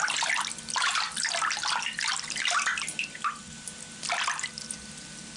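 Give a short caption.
Liquid splashing and sloshing in irregular bursts, over a faint steady hum.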